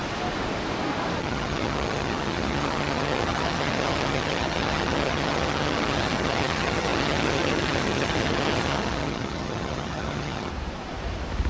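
Rocky mountain river rushing over boulders in whitewater rapids: a loud, steady roar of water that eases a little about eight and a half seconds in.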